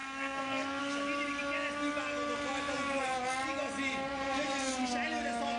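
Quad bike's engine held at steady high revs while it wheelies on its rear wheels, the pitch wavering only slightly.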